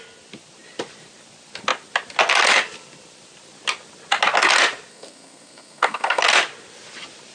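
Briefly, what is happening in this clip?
Small plastic toy drink cans clacking into the plastic loading racks of an Anpanman toy vending machine: a dozen or so short, sharp plastic clatters at irregular gaps, with quiet between them.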